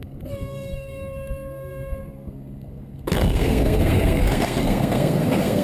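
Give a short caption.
Air horn sounds two warning blasts.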